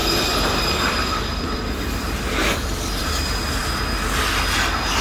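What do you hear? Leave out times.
A car fire being fought: a loud, steady rushing noise over a low rumble.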